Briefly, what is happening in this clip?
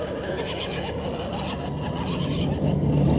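1/10-scale Axial SCX10 Honcho electric RC crawler driving over loose gravel and rock: motor and gear drivetrain whirring with tyres crunching and scraping on stones.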